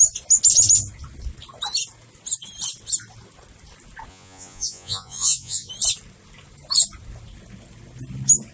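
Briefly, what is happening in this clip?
Caged glatik wingko (cinereous tit) singing: bouts of high, quick chirping phrases and rapid trills.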